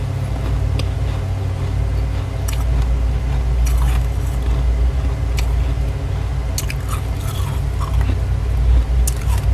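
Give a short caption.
Gloved hand scraping and scooping loose freezer frost: soft crunching and scraping, with louder crunches now and then. A steady low hum runs underneath.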